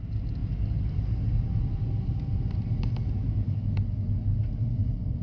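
Steady low rumble of a car and the surrounding traffic heard from inside the car's cabin, with a few faint clicks near the middle.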